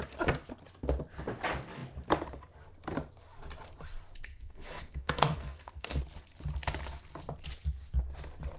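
Clear plastic wrapping on a trading-card pack crinkling and tearing as it is handled and opened, in a run of irregular crackles, with soft knocks from the cardboard card box being handled on the table.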